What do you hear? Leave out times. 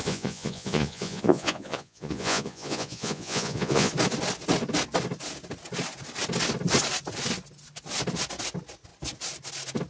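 Cleaning a melamine wardrobe: a cloth rubbing over the doors, with frequent knocks and clicks as the doors are opened and handled.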